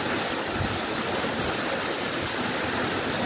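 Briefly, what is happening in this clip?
A tall waterfall plunging into a rock pool, making a steady, even rushing.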